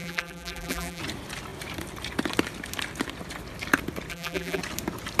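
Pigs eating dry feed off the ground: quiet, irregular clicks and crunches from chewing and rooting in the feed.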